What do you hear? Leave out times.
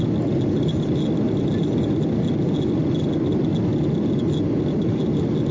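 Steady cabin noise of a Boeing 737-800 climbing after takeoff: the low rush of air and CFM56 jet engines heard inside the cabin at a window seat.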